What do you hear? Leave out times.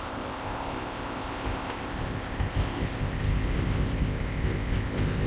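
Driving noise heard from inside a moving car at highway speed: a steady rumble of tyres and wind with no clear engine tone, growing gradually louder.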